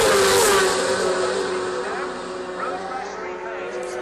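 A racing sidecar outfit's 600 cc four-stroke engine passing at full speed. It is loudest in the first second, its note dropping in pitch as it goes by, then fading.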